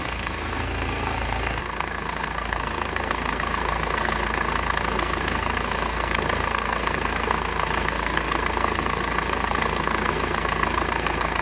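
BMW E46 engine starting and catching, then settling into a steady idle about one and a half seconds in.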